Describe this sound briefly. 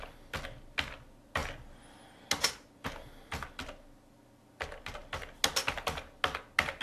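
Typing on a computer keyboard.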